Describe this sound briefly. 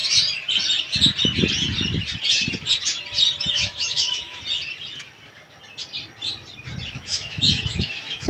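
Many small birds chirping continuously in rapid short calls.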